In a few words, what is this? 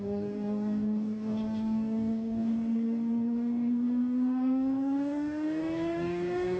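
motorcycle engine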